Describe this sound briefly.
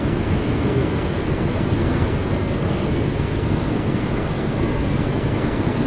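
Steady cabin noise of an RTS transit bus under way: a low engine drone mixed with road noise, heard from inside the empty bus.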